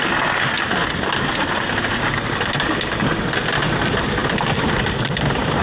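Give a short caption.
A car driving on a rough gravel track: tyres crunching over loose stones, with many small knocks and clicks of stones and the car's body rattling over potholes and bumps.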